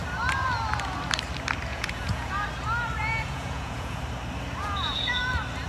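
Soccer players shouting short calls to each other across the field during play, over a steady outdoor rumble. There are a few sharp knocks about a second or two in, and a short high steady tone near the five-second mark.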